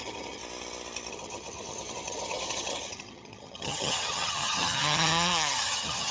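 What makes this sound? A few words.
chainsaw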